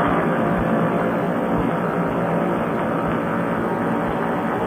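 Paramotor trike's engine and propeller running steadily in flight, an even drone that holds constant throughout.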